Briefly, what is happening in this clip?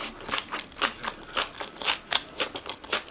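Close-miked chewing of young-radish (yeolmu) kimchi bibimbap.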